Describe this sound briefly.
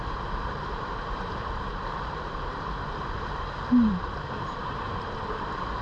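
Steady rush of river current pouring over a shallow rock ledge in a riffle.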